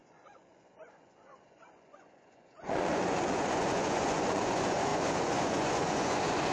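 Hot-air balloon's propane burner firing: after a few seconds of quiet carrying faint animal calls from the ground below, the burner cuts in about three seconds in with a sudden, loud, steady blast that keeps going.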